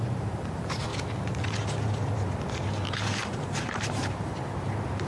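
Paper rustling as the pages of a printed manual and a loose sheet are handled: a few brief crackles, the sharpest about four and a half seconds in, over a steady low background hum.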